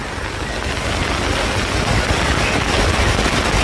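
Stream water running, a steady rushing noise that grows louder over the first couple of seconds.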